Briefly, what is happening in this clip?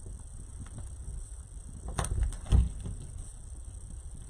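Steady background hum and hiss, with a few faint clicks and soft rustles from hands handling burlap and mesh craft pieces.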